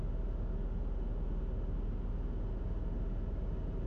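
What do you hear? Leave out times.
Tour helicopter in cruise flight heard from inside the cabin: the steady, loud drone of its rotor and turbine engine with a deep rumble underneath.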